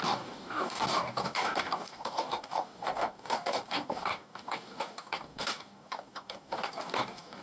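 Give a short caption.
Irregular plastic clicks and clatter as the parts of an opened Amiga 500 are handled and fitted together: the casing, the drive, the cable connectors and the keyboard. The clicks come thick and fast.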